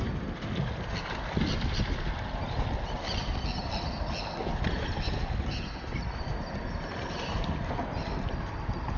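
A hooked fish splashing and thrashing at the water's surface against the rocks as it is played to the shore, with water sloshing over the rocks and wind rumbling on the microphone.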